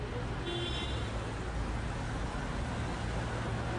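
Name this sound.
traffic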